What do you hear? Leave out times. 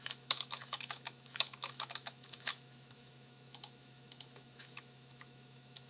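Typing on a computer keyboard.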